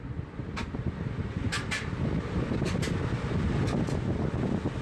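Cool-Breeze chrome floor fan switched on and spinning up, the rush of its air growing louder over the first couple of seconds and then holding steady, with a few faint ticks about once a second.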